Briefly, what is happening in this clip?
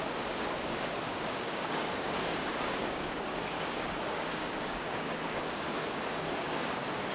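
Steady rush of choppy surf and breaking waves, with wind blowing on the microphone.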